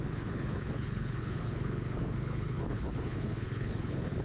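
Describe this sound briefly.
Motorcycle engine running steadily while riding on the road, a constant hum with road and wind noise over it.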